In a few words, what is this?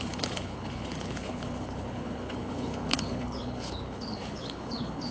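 bird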